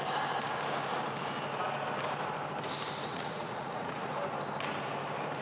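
Indoor basketball game noise: the ball bouncing on the court and sneakers squeaking in short, high-pitched chirps several times, over a steady din of play.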